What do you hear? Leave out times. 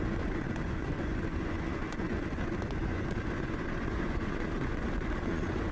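KTM Duke 200's single-cylinder engine running flat out in sixth gear, pulling toward its top speed, under a steady heavy rush of wind on the microphone.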